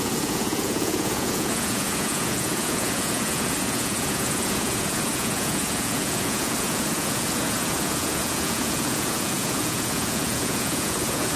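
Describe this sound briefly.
MH-60S Sea Hawk helicopter's turbine engines and main rotor running steadily on a ship's flight deck, heard as a dense, even din.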